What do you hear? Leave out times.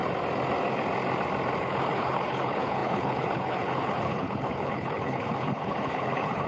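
1998 John Deere 6910 tractor's six-cylinder diesel engine idling steadily.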